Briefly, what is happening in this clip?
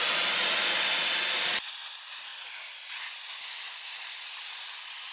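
Gas torch flame hissing steadily as it burns the paint off steel back to bare metal, ready for welding.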